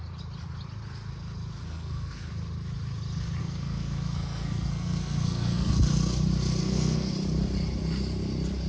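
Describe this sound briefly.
An engine running nearby, most likely a passing vehicle.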